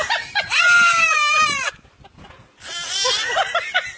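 A toddler and a young goat yelling back and forth at each other: one long cry that rises and falls about a second in, then after a short pause a run of shorter, choppier calls.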